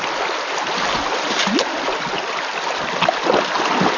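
Rushing water of a mountain river, a steady hiss, with a few short gurgles about two seconds in and again past three seconds.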